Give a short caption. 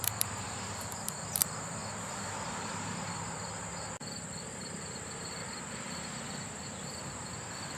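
Steady high-pitched insect chirping, with soft rustling and a few sharp clicks from hands pulling the rubber strands out of a cut-open bungee cord.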